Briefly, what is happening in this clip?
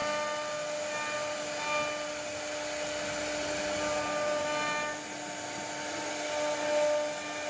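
CNC router spindle running steadily while its bit carves curved grooves into a wooden door-frame board. A constant whine runs underneath.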